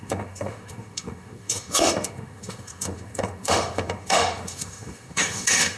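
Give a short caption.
A spatula stirring chicken mince and chopped tomatoes in an aluminium pot, scraping and knocking against the pot at irregular intervals, with soft wet squelches from the mixture.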